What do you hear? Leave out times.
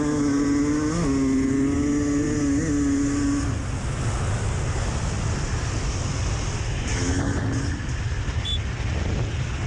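Enduro dirt bike engine at speed, heard from the rider's helmet.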